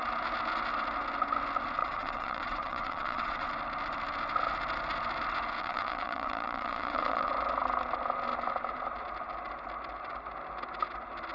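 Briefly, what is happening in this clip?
Motorcycle engine running at road speed, mixed with wind and road noise.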